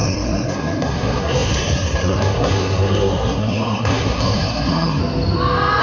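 Badminton doubles rally: several sharp racket strikes on the shuttlecock, mixed with short squeaks of shoes on the court floor.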